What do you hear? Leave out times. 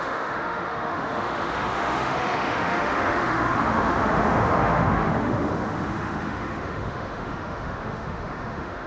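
Diesel engine of a working excavator running steadily.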